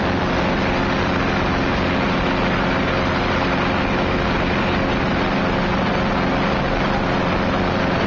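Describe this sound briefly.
Ultralight trike's engine running steadily in flight, with heavy wind rush on the microphone.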